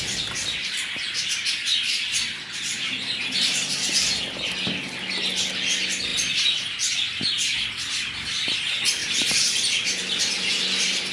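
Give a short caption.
A flock of caged Java finches (Java sparrows) chirping continuously, a dense chorus of many short, high calls overlapping, with wing flutters as birds move about.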